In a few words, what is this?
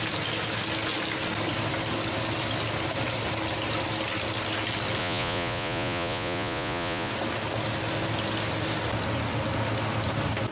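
running water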